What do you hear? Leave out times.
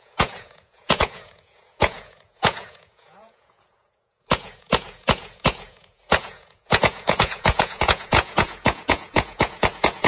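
Pistol shots.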